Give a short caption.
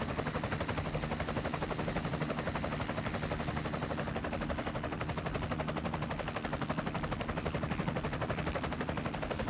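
Loud, steady rotor whirr of an aircraft filming from the air.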